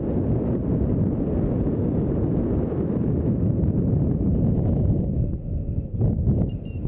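Wind buffeting the microphone of a camera on a paraglider in flight: a loud, steady, low rush that dips briefly about five and a half seconds in, then gusts up again.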